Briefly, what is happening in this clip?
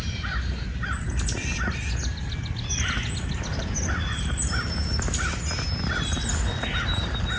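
Outdoor morning ambience: wild birds chirping and calling.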